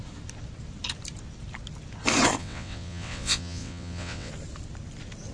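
Fingers squishing and pressing boiled rice and curry on a leaf plate, with small clicks and crackles of the leaf. A short rustle about two seconds in is the loudest sound, followed about a second later by a sharp click.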